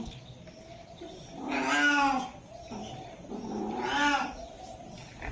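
Domestic cats yowling while mating: two drawn-out, wavering calls about two seconds apart, the first the louder.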